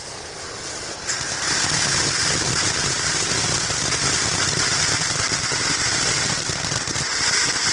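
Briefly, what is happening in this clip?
Sky Scraper ground fountain firework: the lit fuse hisses softly.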